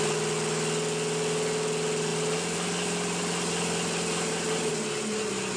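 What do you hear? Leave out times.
Freshly rebuilt diesel engine running on a stand with no load, its throttle worked by hand.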